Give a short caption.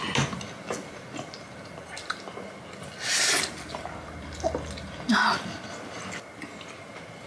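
Close-up chewing and eating sounds from prawns being eaten, with scattered wet smacks and clicks.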